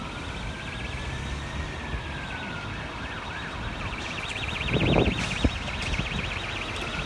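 Emergency vehicle sirens: a fast continuous warble with a slower wail rising and falling over it. A little past halfway there is a short loud rumble of noise, then a sharp click.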